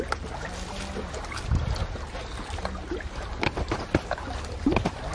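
A steady low rumble, with scattered short clicks and knocks that cluster and grow loudest between about three and a half and five seconds in.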